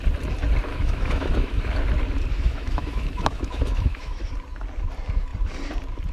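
Mountain bike riding fast down dry dirt singletrack, heard through wind buffeting the action-camera microphone: a steady rumble of wind and tyres on dirt, with a couple of sharp clicks from the bike about three seconds in.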